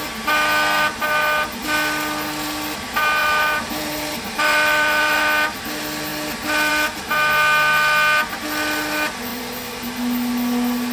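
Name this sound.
3D printer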